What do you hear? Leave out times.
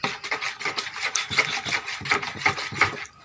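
Metal spoon stirring batter in a plastic bowl, scraping the bottom and sides in quick, irregular strokes.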